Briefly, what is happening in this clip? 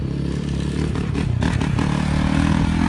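Dirt bike engines running and revving.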